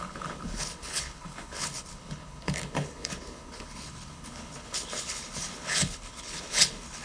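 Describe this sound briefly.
Nitrile-gloved hands handling a grimy rubber part against a small generator engine.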